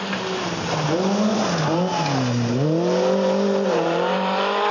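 Škoda Estelle-family rally car's rear-mounted four-cylinder engine running hard as the car passes close by. The engine pitch dips as the car goes past, then climbs again as it accelerates away.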